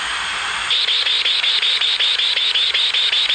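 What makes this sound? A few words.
radio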